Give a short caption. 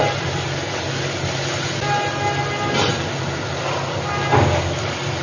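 A utensil clinking and scraping in an aluminium bowl as spices and salt are worked into gram flour.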